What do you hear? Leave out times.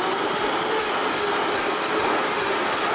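High-powered blender starts abruptly and runs, grinding a thick raw cauliflower, cashew and zucchini mash while a tamper pushes it down onto the blades. The motor pitch wavers as the load shifts.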